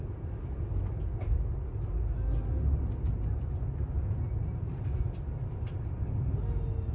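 Low, steady rumble inside an SNCF passenger train carriage, with faint scattered clicks.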